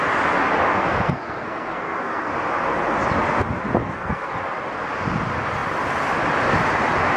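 Outdoor wind: irregular low gusts buffeting the microphone over a steady rushing noise, with the level dropping abruptly about a second in.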